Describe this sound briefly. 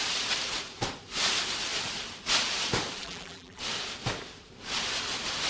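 Shovels scooping steamed sorghum grain from a wooden vat and flinging it into the air: a sharp knock or scrape at each stroke.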